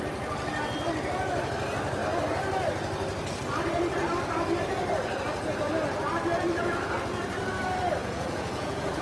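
A large crowd of men shouting and calling out together, many voices overlapping at once, over a steady low rumble.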